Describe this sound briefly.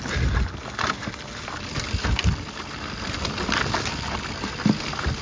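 Mountain bike riding downhill on a dirt forest trail: tyres rolling over soil and leaves with a steady low rumble, and frequent knocks and rattles from the bike over bumps.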